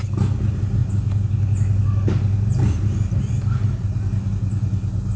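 Harley-Davidson V-twin motorcycle engine running steadily at a constant low pitch. There is a short burst of noise right at the start.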